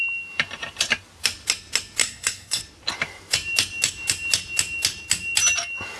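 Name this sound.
ratchet wrench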